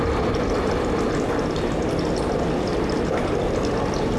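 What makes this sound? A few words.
breathing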